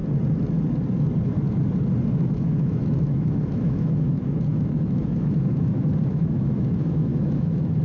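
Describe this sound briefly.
Airbus A320's jet engines at takeoff power heard from inside the cabin over the wing: a steady, loud, low rumble through the takeoff roll and lift-off.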